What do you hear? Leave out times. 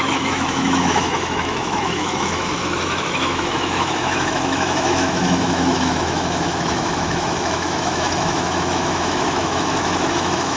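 Belt-driven wheat thresher running steadily while wheat sheaves are fed into it, a continuous mechanical drone with the clatter of the threshing drum.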